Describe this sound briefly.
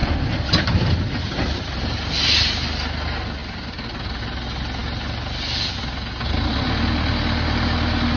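Engine of a ZIL-131 six-wheel-drive logging truck running steadily.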